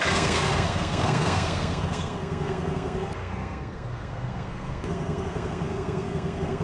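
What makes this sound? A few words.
scooter engine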